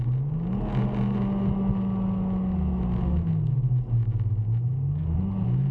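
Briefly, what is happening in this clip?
Honda Civic Type R EP3's K20A four-cylinder engine heard from inside the cabin at speed.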